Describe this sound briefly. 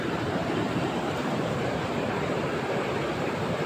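Steady rush of falling water from a waterfall, an even, constant noise.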